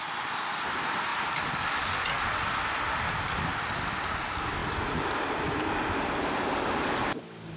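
A group of racing bicycles passing close by: tyres whirring on the asphalt, swelling as the riders come near, with a few faint clicks. The sound cuts off suddenly near the end, and a brief loud sound follows right at the end.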